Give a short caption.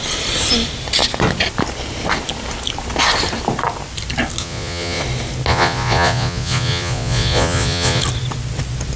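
Close-miked eating: chewing and biting, with sharp clicks of a spoon against a bowl.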